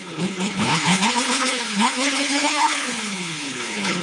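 FG Evo13 large-scale RC car's small two-stroke petrol engine revved on the throttle. Its pitch climbs, dips just after a second, climbs again and holds, then falls back steadily in the last second.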